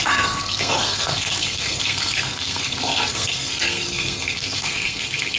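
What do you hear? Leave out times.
Oil sizzling in a frying pan with a few sharp metal clinks.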